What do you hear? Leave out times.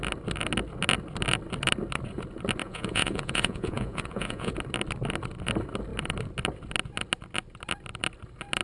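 Mountain bike rolling over a bumpy dirt singletrack: tyre noise on the dirt with continual irregular rattles and knocks from the bike over the bumps.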